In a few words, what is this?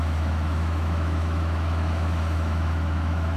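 excavator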